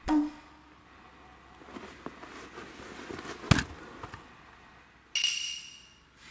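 Scattered thumps and shuffling of a person crawling into a snow cave and sitting down, with a sharp knock about three and a half seconds in. A short bright ringing tone starts suddenly about two-thirds of the way through and fades within a second.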